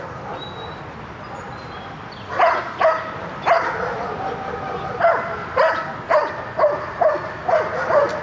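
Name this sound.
dog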